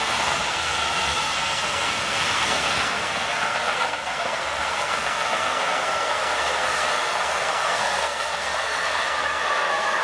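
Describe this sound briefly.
Freight train rolling past close by, a long rake of hopper, open and tank wagons running on the rails with a steady rumble. Over it sound several high ringing tones that drift slowly in pitch.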